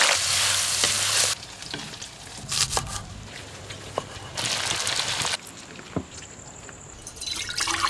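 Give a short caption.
Cooking sounds with clay pots.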